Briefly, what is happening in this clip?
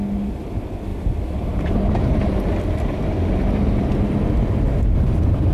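A car's engine and road noise heard from inside the cabin as it drives along, a steady low rumble growing gradually louder.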